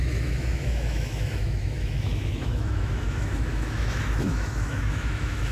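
Diesel engines of small crawler bulldozers and dump trucks running together as they push and tip dirt, giving a steady low rumble.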